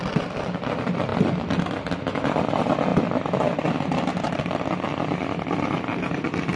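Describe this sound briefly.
A long string of firecrackers going off without a break, a dense, rapid crackle of small bangs.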